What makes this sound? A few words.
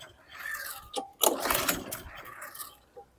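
recoil starter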